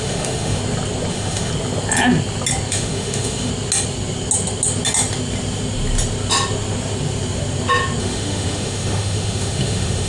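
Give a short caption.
Metal spoon stirring a thick stew in an aluminium cooking pot, scraping and clinking against the pot.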